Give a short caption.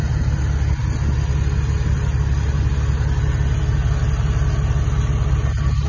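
Porsche 996 Carrera's water-cooled flat-six engine idling steadily, close to the engine bay, with a light tick that the owner puts down to sticky hydraulic lifters.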